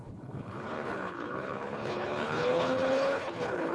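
A motor vehicle's engine accelerating: its pitch climbs steadily for about two seconds, then drops just before the end.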